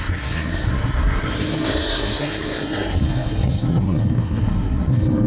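Engine and propeller of a radio-controlled scale Zero fighter running in flight overhead, a steady drone whose pitch falls slightly as it passes. Wind buffets the microphone throughout.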